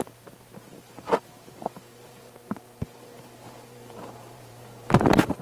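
Phone handling noise: scattered taps and knocks on the phone's body and microphone, with a louder burst of rubbing and knocks about five seconds in, over a faint steady hum.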